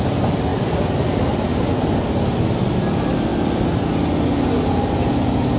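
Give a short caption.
Steady low rumble of vehicles in a city street soundscape, with a faint thin high tone running under it.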